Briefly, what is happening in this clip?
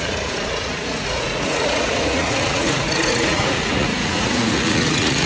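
Steady outdoor background noise.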